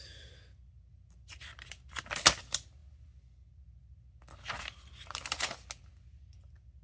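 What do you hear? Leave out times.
Glossy paper inserts and a booklet being handled and leafed through: several bursts of paper rustling and crinkling.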